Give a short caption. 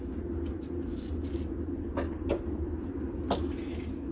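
Scattered knocks and clicks of tools and metal parts, about half a dozen short sharp ones, as work goes on at the engine mounts of a car having its engine removed. A steady low hum lies under them.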